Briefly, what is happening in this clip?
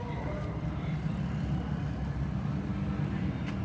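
Steady low rumble of outdoor background noise.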